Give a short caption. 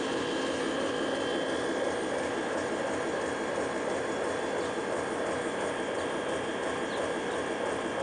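Diesel locomotive engine running close by: a steady mechanical drone with a fast, fine rattle and a few steady high whines over it.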